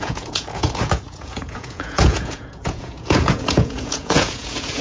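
Cardboard box and packaging being opened and handled by hand: scattered taps, clicks and light rustling, with a sharper knock about two seconds in and a quick run of taps a little later.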